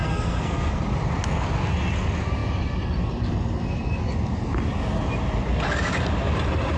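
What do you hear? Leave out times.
Motorcycle being ridden on a road: a steady rumble of engine, tyres and wind on the microphone.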